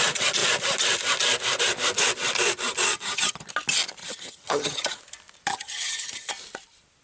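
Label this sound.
hand saw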